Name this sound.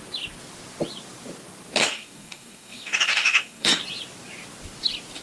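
hand saw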